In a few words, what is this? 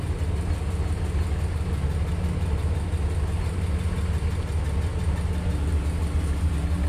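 boat engine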